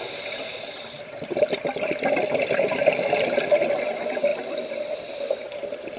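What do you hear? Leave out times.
Scuba diver breathing through a regulator, heard underwater through a camera housing.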